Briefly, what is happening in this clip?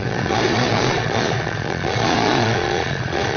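Pit bike's small single-cylinder engine revving up and down, its pitch rising and falling through the gears, with a dense rush of noise over it.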